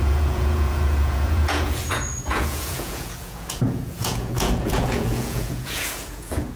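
KALEA A4 screw-driven platform lift's drive hums low and steady as the platform descends, then stops about two and a half seconds in. A scatter of clicks and knocks follows as the landing door is unlatched and pushed open.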